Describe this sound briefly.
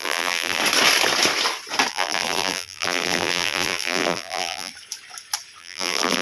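Footsteps crunching on dry leaf litter and brushing through leafy undergrowth, in irregular bursts.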